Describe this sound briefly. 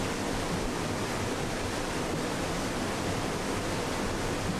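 Steady loud rush of running water.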